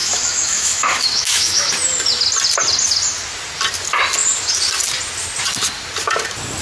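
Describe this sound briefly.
Scattered sharp knocks and snaps of sticks being pushed and dropped into a small wood fire burning inside a steel car wheel rim.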